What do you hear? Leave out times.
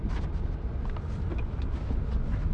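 Inside a Scania truck cab.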